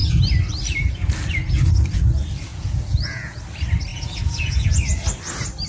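Birds calling in quick series of short, falling chirps, with a low rumble underneath.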